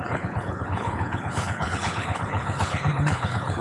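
Small vehicle engine idling steadily, a fast even pulsing.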